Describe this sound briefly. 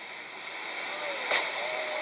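Rushing spray and wind as a windsurf board planes through breaking surf, played through a television speaker.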